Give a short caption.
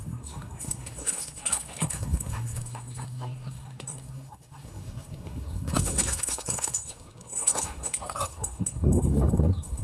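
Dogs barking during rough play.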